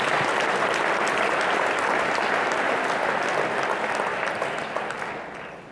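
A large audience applauding: dense, steady clapping that fades away near the end.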